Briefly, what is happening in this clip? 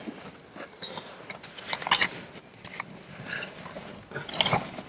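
Loose stones and gravel crunching and scraping in irregular bursts as a caver crawls over rubble in a tight cave passage.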